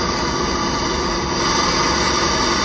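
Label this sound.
gas torch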